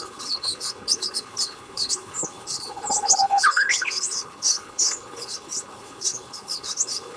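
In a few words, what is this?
bird chicks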